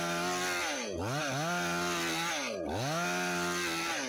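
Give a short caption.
Nagano MN 6000 two-stroke chainsaw cutting through a hardwood log at full throttle.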